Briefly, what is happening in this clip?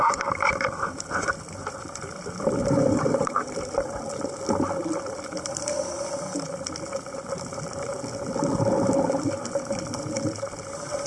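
Underwater sound on a scuba dive.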